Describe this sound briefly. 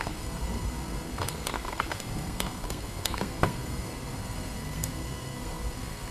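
Irregular clicks from a computer keyboard and mouse, coming in small clusters, over a steady low hum.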